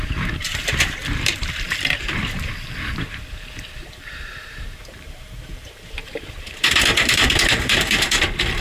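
Fishing reel's drag clicking rapidly as line pulls off, as a hooked fish takes line. It starts suddenly about six and a half seconds in, loud and fast. Before that there is softer boat and handling noise.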